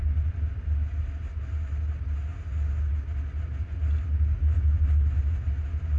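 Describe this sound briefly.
Wind buffeting the microphone of a camera on a road bicycle descending at speed: a heavy, fluttering low rumble with a rushing hiss of air and tyres on asphalt.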